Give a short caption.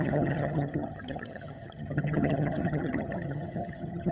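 A scuba diver's breathing heard underwater through the camera.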